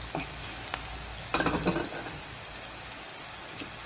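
Spices and a crushed ginger, garlic and green chilli masala sizzling in hot oil in a non-stick kadhai while a spatula stirs them. A steady sizzle with scattered scrapes of the spatula on the pan, a quick run of them about one and a half seconds in.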